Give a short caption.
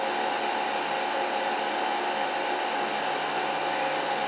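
Denford Orac CNC lathe running its program, the spindle turning at about 2,150 rpm with a steady motor whine.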